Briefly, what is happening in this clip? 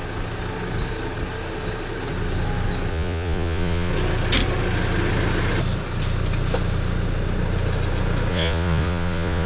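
Farm tractor engine running steadily close to the microphone while it tows a mole plough through a grass field.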